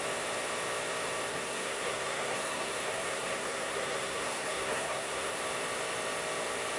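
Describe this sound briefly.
Ryobi 2700 psi electric pressure washer running steadily under load with the trigger held, spraying through a 15-degree nozzle and an inline pressure gauge at about 2,500 psi. A steady rush of spray sits over an even motor-and-pump hum.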